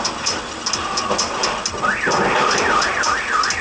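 Car alarm going off about two seconds in, a wailing tone sweeping up and down about twice a second, set off as a horse-drawn cart runs into a parked car. A fast, even ticking runs underneath.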